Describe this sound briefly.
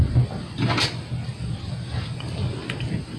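A few light, scattered clicks and taps from a scrapbook album being handled on a tabletop.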